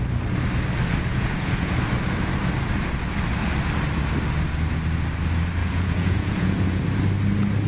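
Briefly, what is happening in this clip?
Strong wind buffeting the microphone with a steady low rumble, over the constant wash of choppy waves breaking along the seawall.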